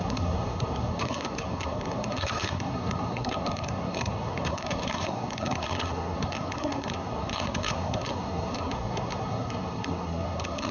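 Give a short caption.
A 3x3 Rubik's cube being turned by hand: irregular quick plastic clicks as its layers are twisted.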